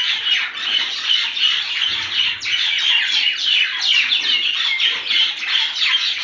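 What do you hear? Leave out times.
A dense chorus of many birds chirping and squawking over one another without pause.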